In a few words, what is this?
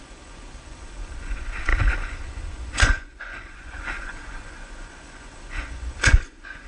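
shotgun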